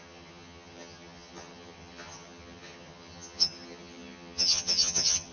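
Male olive-backed sunbird giving scattered short, high chirps, then a loud, rapid run of high notes about four and a half seconds in.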